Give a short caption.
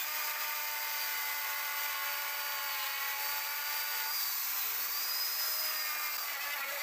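Plunge router running and cutting into a wooden door frame member. Its motor whine sags in pitch and recovers as the bit takes load.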